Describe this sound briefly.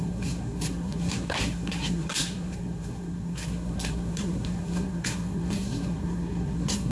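A tarot deck being shuffled and handled, with many scattered sharp clicks and taps as cards snap together and are set down on the table. A steady low hum runs underneath.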